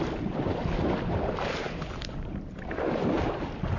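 Horse wading through shallow lake water, its legs sloshing and splashing, with wind noise on the microphone.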